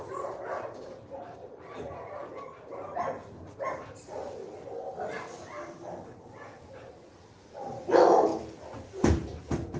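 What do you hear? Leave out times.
Dogs barking repeatedly in a shelter kennel.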